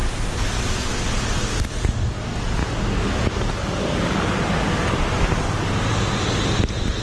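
Low wind rumble on an action camera's microphone, carried along while walking, mixed with street traffic going by.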